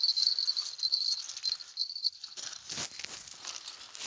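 Spinning reel's drag buzzing steadily as a hooked trout takes line while it is being brought to the net, stopping about two and a half seconds in. After that come rustling and a few knocks of handling.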